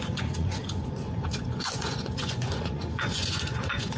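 Close-up chewing of crisp food: sharp, crackly crunches as it is bitten and chewed, the loudest about two seconds in and again near the end.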